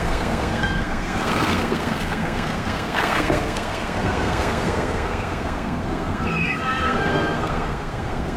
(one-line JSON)
{"title": "Lisbon, Portugal - waves with metallic harbour", "date": "2017-03-06 22:04:00", "description": "Waves crashing against the shore with a mettalic harbour creeaking in the background. Tejo river, Lisbon. Recorded with the onboard XY mic of a Zoom H6.", "latitude": "38.71", "longitude": "-9.14", "altitude": "1", "timezone": "Europe/Lisbon"}